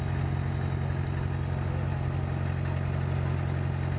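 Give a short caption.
Small crawler bulldozer's diesel engine running steadily at a low, even pitch.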